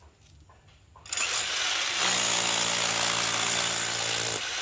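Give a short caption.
INGCO electric rotary hammer working as a jackhammer, driving a chisel bit into gravelly ground.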